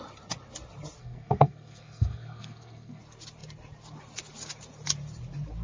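Door check strap repair: scattered small clicks and scrapes as a repair-kit bushing is forced onto the strap's metal arm with pliers, a tight fit, with a sharp double click a little under one and a half seconds in and a dull knock just after.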